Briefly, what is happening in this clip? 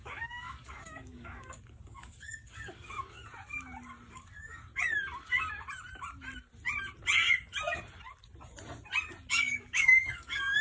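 Four-week-old French bulldog puppies whimpering and squealing: many short, high-pitched cries that come and go in overlapping bursts, with quieter gaps between.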